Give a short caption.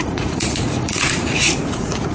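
Packaging and small accessories being handled while unboxing: scattered clicks and knocks with a few brief rustles.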